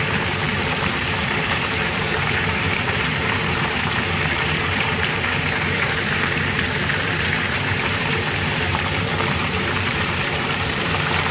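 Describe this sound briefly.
Hot oil sizzling steadily as food deep-fries, with a steady low hum underneath. The sizzle is still full, so the food is still cooking: by the cook's rule, the frying is done when this sound goes quiet.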